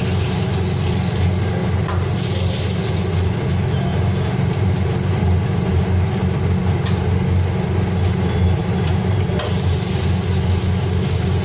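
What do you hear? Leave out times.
Thick Schezwan sauce bubbling and sizzling at a boil in an iron pan, stirred with a metal ladle, over a steady low hum.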